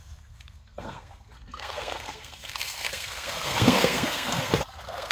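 Muddy canal water splashing and sloshing as people wade and grope through it, building from about two seconds in, loudest near four seconds, then stopping sharply.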